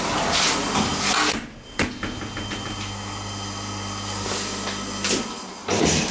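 Clicks and knocks inside a hydraulic lift car, then a steady low hum for a few seconds. The hum cuts off just before a sharp knock near the end, as the down button is pressed.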